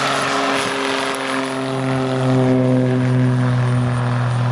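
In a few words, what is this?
propeller plane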